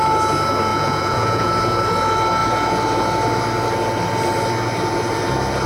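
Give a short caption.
Orbital TIG welding system running during a weld: a steady electrical hum and drone with a thin, steady whine, the low hum shifting in pitch a few times as the rotor carries the arc around the tube.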